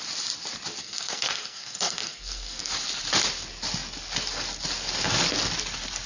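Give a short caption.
Bubble wrap and plastic bags of polystyrene packing peanuts being handled, pulled apart and cut open with a knife: irregular crinkling and rustling with sharp crackles and rips.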